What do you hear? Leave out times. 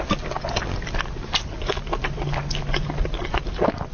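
Close-miked eating sounds: chewing and mouth sounds on mouthfuls of rice and braised meat, with many short sharp clicks as chopsticks touch and scrape the dishes.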